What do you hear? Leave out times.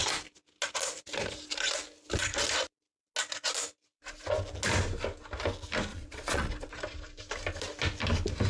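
Long screws being taken out of an Xbox One S's metal shield with a screwdriver and set down on the metal plate: repeated small metallic clinks and rattles.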